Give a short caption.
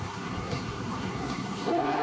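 Caltrain commuter train's horn sounding three chord blasts from the leading cab car.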